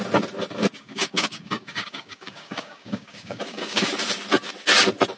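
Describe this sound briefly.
Wooden boards and a door panel being handled and fitted.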